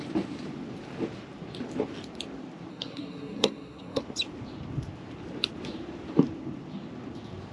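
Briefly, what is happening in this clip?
Sparrow chicks pecking and hopping about at a feeding spot.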